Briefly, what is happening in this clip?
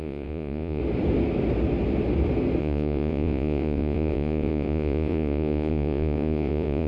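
Jet airliner's engines at taxi power, heard from inside the cabin as a steady rumble with a hum.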